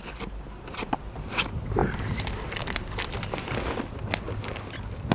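Irregular crinkling and crunching rustles close to the microphone, with a scatter of sharp crackles and no steady rhythm.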